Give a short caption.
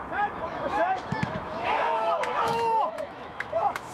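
Players' shouts on an outdoor football pitch over steady background noise.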